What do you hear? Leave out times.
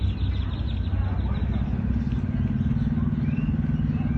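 A motor running with a steady low hum.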